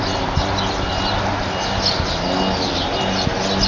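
Small birds chirping and twittering over and over, with a faint steady low hum underneath.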